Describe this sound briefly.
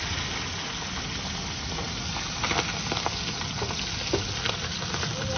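Mojarras and catfish deep-frying in hot oil in a disco (plow-disc pan): a steady sizzle with scattered crackling pops.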